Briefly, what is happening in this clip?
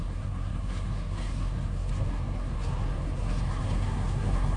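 Kubota MU4501's four-cylinder diesel engine running steadily under load while pulling a round baler through straw, with a few sharp knocks.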